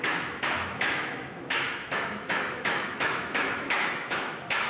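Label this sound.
hammer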